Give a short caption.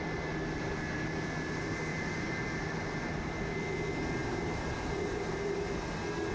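1987 Kawasaki X2 stand-up personal watercraft's two-stroke twin engine running steadily under way at a constant throttle, over a constant rush of wind and water spray off the hull.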